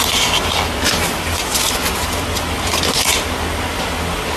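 Playing cards rustling and clicking faintly as a deck is pushed out into a one-handed fan, with one sharper click about three seconds in.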